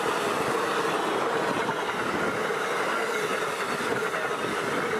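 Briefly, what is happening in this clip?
Amtrak passenger train behind an electric locomotive passing close at speed.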